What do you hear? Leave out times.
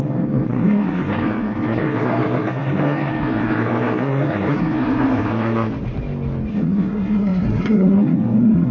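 Ford Mustang Mach 1's 5.0-litre V8 heard from inside the cabin: it starts at low revs.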